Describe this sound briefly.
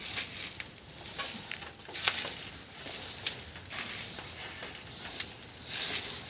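Paint roller on a long pole rolling paint onto a rough concrete wall.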